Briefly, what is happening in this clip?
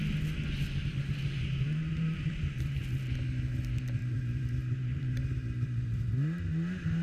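Snowmobile engine running under way.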